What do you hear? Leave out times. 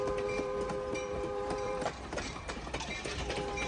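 A passing heritage passenger train: the coaches' wheels rumble on the rails while the train's horn sounds two long chord blasts.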